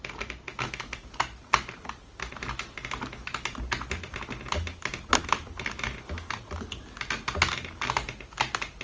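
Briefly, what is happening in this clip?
Hands working at a motorcycle helmet's padded liner and shell edge: faint, irregular small clicks, taps and scratches of fingers pressing and tucking parts in.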